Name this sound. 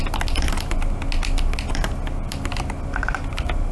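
mechanical keyboard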